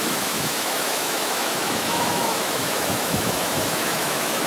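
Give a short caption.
Heavy downpour in a thunderstorm: a dense, steady hiss of rain.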